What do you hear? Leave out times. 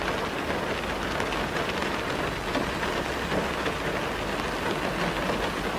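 Steady rain recording, an even hiss that holds the same level throughout, used as the cover sound of a subliminal affirmations track.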